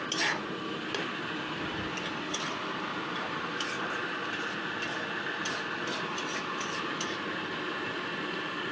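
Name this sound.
spatula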